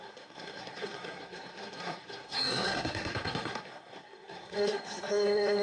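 Grundig 4017 Stereo valve radio being tuned across the band. It gives hiss and faint static, a buzzing burst of a station with a short whistle about two seconds in, and a steady held tone near the end.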